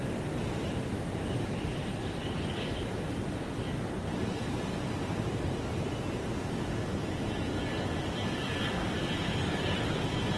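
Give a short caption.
Bombardier Global 5000 business jet's twin Rolls-Royce BR710 turbofans at takeoff power through the takeoff run and climb-out.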